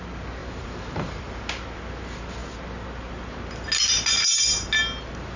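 Metal hand tools and steel parts clinking and ringing against each other on a workbench: two faint taps, then a quick cluster of sharp clinks about four seconds in.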